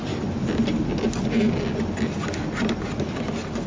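Flat-blade screwdriver turning the screw of a worm-drive hose clamp as it tightens onto the hose, giving irregular small clicks and scrapes.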